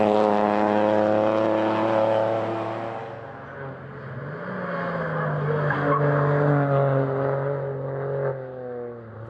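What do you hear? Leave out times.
Suzuki Swift Sport Hybrid rally cars' 1.4-litre turbocharged four-cylinder engines running hard on a tarmac stage. The engine note holds at high revs, rises and falls with the throttle, and drops sharply at gear changes through the hairpin.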